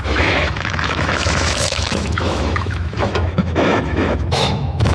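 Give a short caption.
Cave ambience in a film soundtrack: a steady low rumble with scattered crunches, rustles and thuds.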